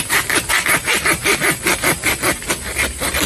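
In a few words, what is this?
hand saw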